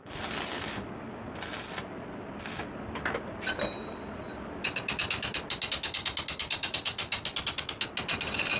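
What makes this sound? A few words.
arc welder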